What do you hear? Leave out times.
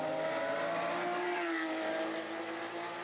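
Several racing cars at full throttle, one after another, including a classic Porsche 911 and a Porsche Cayman. Each engine rises in pitch as it revs up and drops at each upshift.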